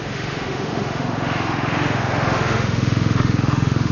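Engine of a motor vehicle running with a low, rapid pulsing, getting louder over the first three seconds as it comes closer.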